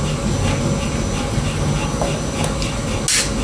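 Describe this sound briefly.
3D printers running, a steady low hum with faint regular ticking.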